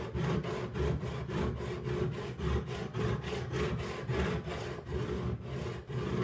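Steel chisel rubbed back and forth on the coarse 200-grit perforated plate of a Harbor Freight Diamond Life diamond sharpening block: a fast, even rasping scrape, about five strokes a second, that stops at the very end. It is grinding metal away to work out a low spot in the chisel's edge.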